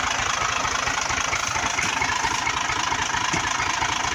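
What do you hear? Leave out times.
Diesel farm tractor engine running steadily at low throttle as it pulls a trolley loaded with branches, with a clattering beat.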